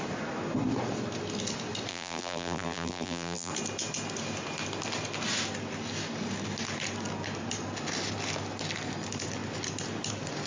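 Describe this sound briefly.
Clear plastic packaging bag crinkling and rustling in irregular bursts as it is handled, slit open and pulled off a new laptop.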